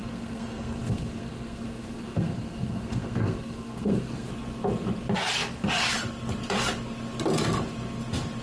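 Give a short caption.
Filleting a large olive flounder with a knife on a plastic cutting board.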